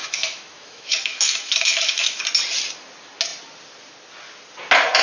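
Metal kitchen utensils and cookware clinking and scraping in a run of quick bursts during the first few seconds, then one louder clatter near the end.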